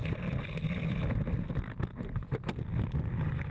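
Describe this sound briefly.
Loud, continuous rush of water spray and wind buffeting a board-mounted camera as a wakeboard is towed over the water.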